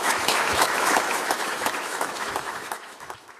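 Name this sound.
applause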